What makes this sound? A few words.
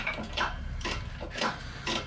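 hydraulic press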